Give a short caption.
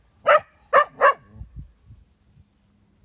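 A dog barking.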